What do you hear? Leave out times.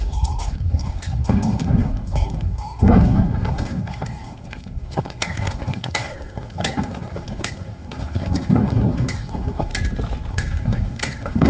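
A herd of goats moving over rubble and stone walls: many small clinks and clatters from hooves and bells, with short ringing tones and a few low goat calls.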